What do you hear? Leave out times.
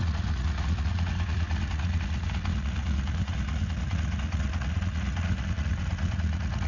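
1983 Honda CB1000's inline-four engine idling steadily.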